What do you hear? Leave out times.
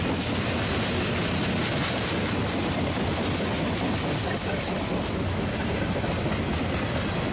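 Freight train passing close by.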